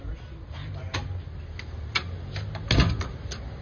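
Scattered light clicks and knocks from moving about on a porch with a phone in hand, with one louder knock about three seconds in, over a low steady rumble.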